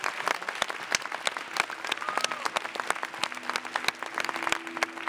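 Audience applauding, a dense patter of clapping with loud individual claps close by.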